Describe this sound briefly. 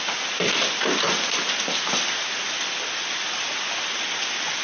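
Steady patter of ice and water falling through ice-glazed trees during an ice storm.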